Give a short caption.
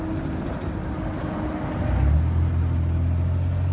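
Flat-fender Jeep's four-cylinder engine running steadily under way, heard from inside the canvas-topped cab over road noise.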